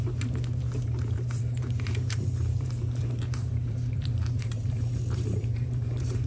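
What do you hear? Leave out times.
Week-old French bulldog puppies suckling milk, a steady run of small wet clicks and smacks, over a steady low hum.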